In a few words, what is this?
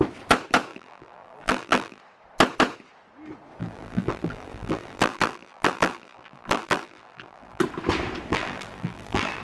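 pistol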